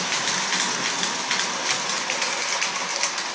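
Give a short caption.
Lionel electric toy train running on its track: a steady rattling hiss with many irregular clicks from the wheels, slowly getting quieter.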